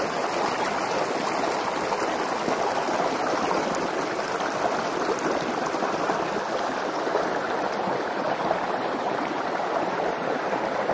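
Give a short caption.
Small rocky stream rushing and splashing over stones in a steady rush of water.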